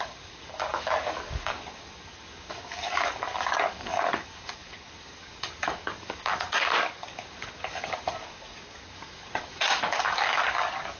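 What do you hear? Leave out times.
Small hollow plastic Easter eggs being batted and knocked about, clattering and rolling in scattered bursts with a few sharp clicks.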